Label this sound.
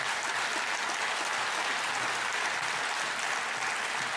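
applause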